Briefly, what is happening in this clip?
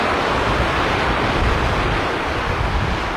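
Small sea waves washing onto a sandy shore in a steady wash, with wind buffeting the microphone in low rumbling gusts.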